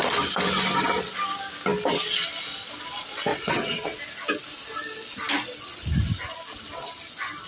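Butter melting and sizzling faintly in a metal pot on the stove, stirred with a wooden spatula that scrapes and knocks against the pot every second or two. The loudest knock comes right at the start.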